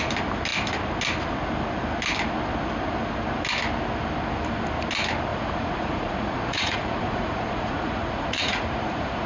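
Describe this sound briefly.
Cast-iron taiyaki molds clanking as they are worked on the griddle.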